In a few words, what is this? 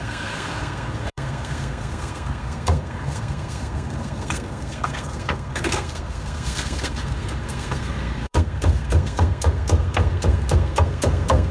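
cleaver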